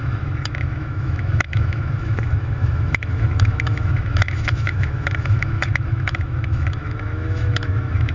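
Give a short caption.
Snowmobile engine running under way as the machine travels along a snow trail.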